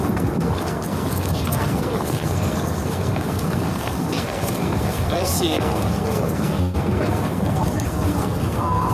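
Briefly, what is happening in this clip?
Footsteps of someone walking on a paved path, over steady outdoor city background noise with faint distant voices.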